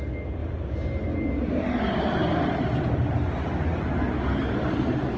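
Outdoor traffic rumble with a passing vehicle that swells about one and a half seconds in and fades toward the end.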